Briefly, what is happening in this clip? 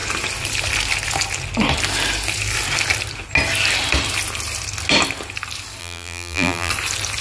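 Spaghetti and fish balls cooking in tomato sauce in a frying pan, stirred and tossed with a wooden spatula.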